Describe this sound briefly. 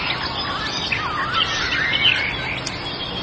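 Birds chirping and calling in short twittering phrases all through, with three sharp clicks spread across it from a pocket lighter being struck to light small candles.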